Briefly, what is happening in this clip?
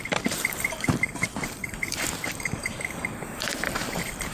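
Scattered sharp pops and crackles from a wood campfire, with rustling of a heavy sheepskin coat as a man lies down in it on the grass.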